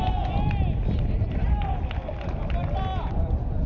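Footballers shouting short, high calls to each other during play, with a few sharp knocks and a steady low rumble underneath.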